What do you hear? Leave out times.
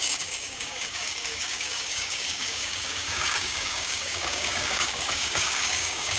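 Several battery-powered Plarail toy trains running together on plastic track: a steady high whirring and clattering from their small motors and wheels.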